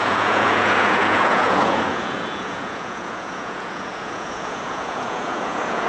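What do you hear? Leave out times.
Road traffic: two cars pass close by, one after the other.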